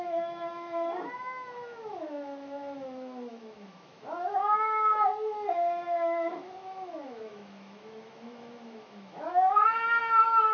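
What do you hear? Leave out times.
Two cats fighting, caterwauling in three long drawn-out yowls that waver and drop in pitch at their ends, with short pauses between.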